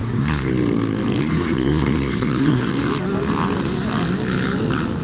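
Motocross dirt bike engine revving hard under load, its pitch rising and falling as the throttle is worked.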